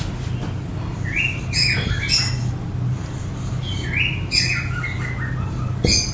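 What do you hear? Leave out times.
A bird calling.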